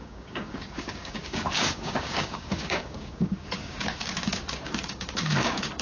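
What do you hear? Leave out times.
Irregular sharp clicks and knocks with rustling, from things being handled among wire dog crates.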